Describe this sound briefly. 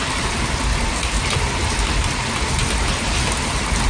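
Steady rain falling on wet asphalt paving, an even hiss with scattered sharper ticks of individual drops.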